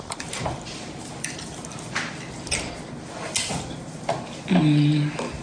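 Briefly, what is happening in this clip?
A person chewing food with wet lip smacks and mouth clicks, in irregular bursts.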